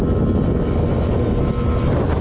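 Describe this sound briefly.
A boat engine running at low speed with a steady low hum.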